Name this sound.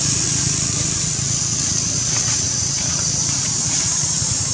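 motor vehicle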